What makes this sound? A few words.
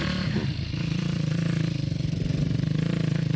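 dirt bike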